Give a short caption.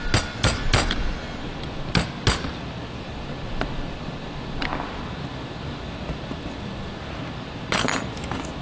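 Hammer blows on a steel punch held upright in the top of a wooden hand-plane body.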